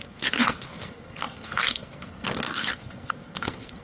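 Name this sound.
tearing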